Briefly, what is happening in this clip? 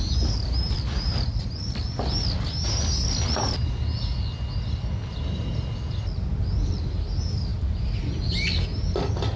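Many small birds chirping in quick high calls, in dense spells, over a low steady background rumble. A few short knocks and rustles come from the foil-lined cardboard solar cooker panel being handled.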